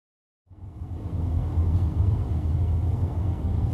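Steady low rumble of a car's engine and tyres heard from inside the moving car, cutting in suddenly under a second in after dead silence.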